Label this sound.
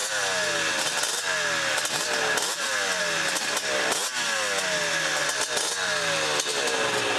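ATV engine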